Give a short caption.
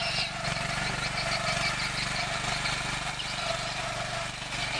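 Firman FTL 620 mini tiller's small petrol engine running steadily under load as its rotary tines churn through soil.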